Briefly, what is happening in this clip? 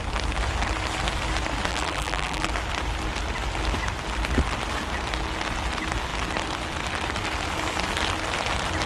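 Steady pattering of water on the lake surface, made up of many tiny ticks, with a faint steady hum underneath.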